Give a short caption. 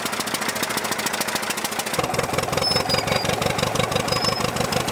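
Moline Universal tractor engines running as they pull plows, with a rapid, even firing beat.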